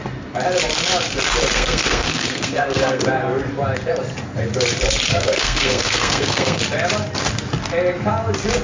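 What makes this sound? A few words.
foil wrapper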